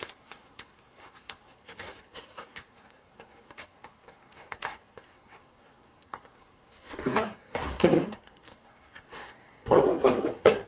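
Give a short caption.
Paper being handled and taped with masking tape: scattered light rustles and taps.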